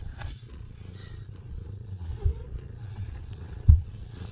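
Mother cat purring steadily while her kittens nurse, a low continuous rumble, with two soft thumps in the second half.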